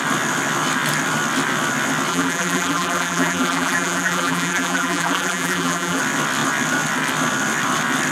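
K'nex electric motor running steadily, driving the plastic gears, chain and tape of a K'nex tape-read mechanism. It makes a constant mechanical whir with faint clicks from the plastic parts.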